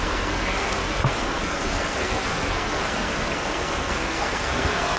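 River water flowing steadily past the bank, with a single short thump about a second in.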